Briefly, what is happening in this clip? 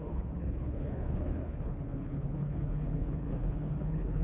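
A 5.3-litre V8 pickup's engine and road noise heard from inside the cab as the truck pulls away and speeds up, growing gradually louder. A faint whine from the engine compartment sits under it, which the owner suspects comes from the power steering pump running low on fluid.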